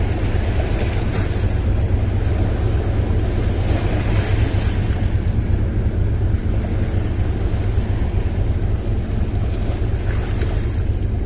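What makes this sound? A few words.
waves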